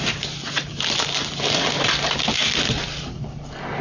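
Plastic packaging crinkling and rustling as it is handled, in irregular crackles that die down about three seconds in.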